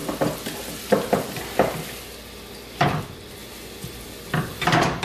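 Spatula scraping and tossing shredded vegetables in a hot frying pan, over a steady sizzle. The strokes come in irregular clusters, with a sharper one about three seconds in and a quick run of them near the end.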